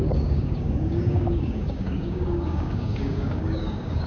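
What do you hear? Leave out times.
A bird cooing.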